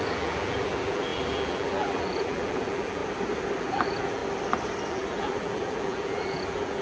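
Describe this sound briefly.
Twin ALCO WDM-3A diesel-electric locomotives pulling a passenger train away from a station, their turbocharged 16-cylinder engines running with a steady drone.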